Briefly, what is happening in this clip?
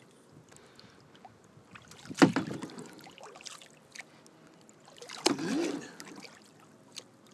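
Kayak paddle strokes.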